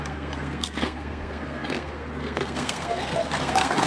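A crinkly plastic bag of tortilla chips rustling and crackling as it is picked up and handled, the crackles thickest near the end, over a steady low hum.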